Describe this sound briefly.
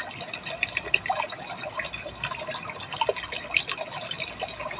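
Aquarium water trickling and bubbling at the surface: a faint, steady patter of small drips and splashes.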